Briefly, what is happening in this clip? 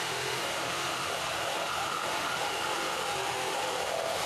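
Mafell P1CC jigsaw's 900 W universal motor running under load as its blade cuts a tight scroll through a thick piece of hard, old rafter timber.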